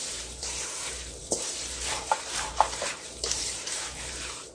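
A gloved hand kneading grated ginger and coarse unrefined sugar together in a stainless steel bowl: a faint, steady wet mixing noise with a few small clicks.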